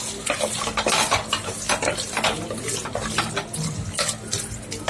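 A spoon stirring chicken pieces in a pressure cooker, with irregular scrapes and knocks against the pot over a low sizzle of the chicken cooking in oil and its own released juices.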